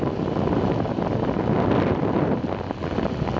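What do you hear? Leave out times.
Steady rushing noise of an open cable car running along its cable high over a canyon, with wind buffeting the microphone.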